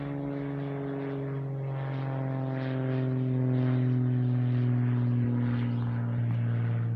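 Small propeller airplane passing overhead: a steady engine drone that grows louder and drops slightly in pitch as it goes over, then cuts off abruptly near the end.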